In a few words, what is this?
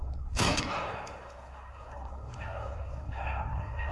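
shotgun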